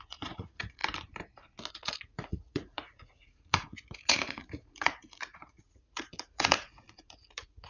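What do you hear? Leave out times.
Plastic pry tool working the plastic back plate off a Samsung Galaxy A25 5G, its adhesive loosened by heat.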